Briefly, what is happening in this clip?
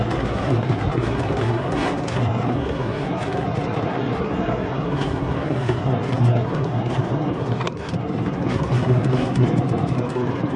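Steady drone of a truck's engine and tyres at highway speed, heard inside the cab, with scattered light clicks and rattles.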